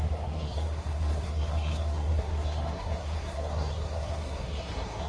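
Stihl HT131 pole saw's small four-stroke (4-MIX) engine idling steadily.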